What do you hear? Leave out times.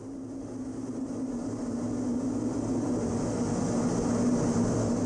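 The twin General Electric TF34 turbofan engines of an A-10C Thunderbolt II, a steady jet noise with a high whine over a low hum.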